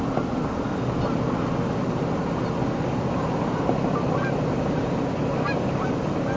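Steady wind buffeting the microphone, with a few faint short bird calls in the second half.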